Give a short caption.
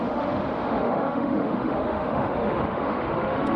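Eurofighter Typhoon's twin EJ200 turbofans in afterburner.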